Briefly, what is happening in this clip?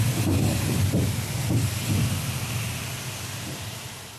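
Post-1945 2-6-2 tank steam locomotive coming to a stop, heard from inside the train: a low rumble under a steady steam hiss.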